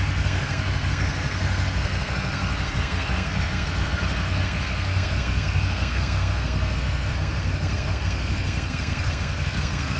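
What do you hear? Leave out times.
Ducati Scrambler's air-cooled L-twin engine idling through its original stock exhaust.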